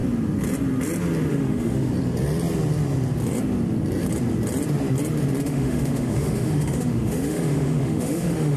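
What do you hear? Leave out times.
Two Yamaha RD350 air-cooled two-stroke twins, one high-torque and one low-torque version, running together on their stands. Their engine note rises and falls again and again as the throttles are blipped around idle, with exhaust smoke showing both are running.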